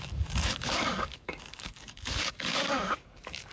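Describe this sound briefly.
Kitchen knife chopping through crisp romaine lettuce onto a wooden cutting board: a series of cuts, often two or three close together with short pauses between.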